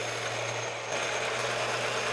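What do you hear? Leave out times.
Benchtop metal lathe running with a steady motor hum while the tool turns down a piece of brass bar stock.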